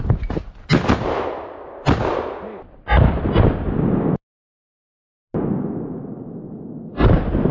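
Shotgun shots: several sharp reports about a second apart, each trailing off in a long echo, then one more near the end after a brief dropout to dead silence.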